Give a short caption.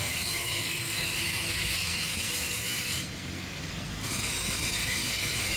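Sandpaper rubbing down the painted metal fuel tank of a Yamaha R15 by hand, a steady rasping scrape in long stretches broken by short pauses, as the old paint is sanded off before respraying.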